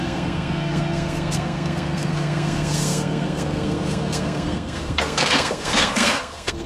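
A farm loader's engine running steadily. About five seconds in it fades, and a run of knocks and crackling follows as tires are handled on the plastic silage cover.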